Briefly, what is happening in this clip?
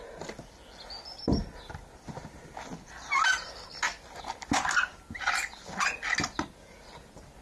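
Wood splitting at a chopping block.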